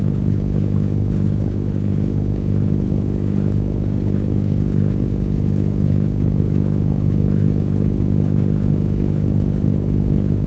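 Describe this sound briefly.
Steady electrical mains hum on an old film soundtrack: one unchanging low drone with a stack of evenly spaced overtones, slowly getting louder.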